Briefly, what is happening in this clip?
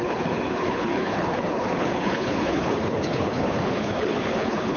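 Loaded freight cars of a long train rolling past at close range, a steady rumble of steel wheels on rail with clickety-clack over the joints. A wavering steady whine rides on top through much of it, typical of wheel flanges squealing on the curve.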